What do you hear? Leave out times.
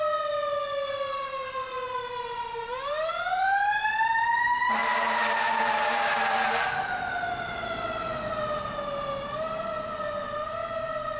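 Fire truck siren wailing.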